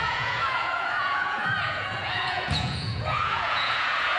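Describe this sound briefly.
A volleyball struck several times during a rally, a short sharp smack at each contact.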